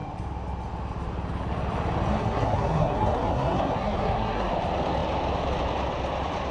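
Miniature 7¼-inch gauge ride-on train passing close by, its wheels rumbling and clacking over the rails. The sound swells to its loudest about two to three seconds in and eases off as the last cars go by.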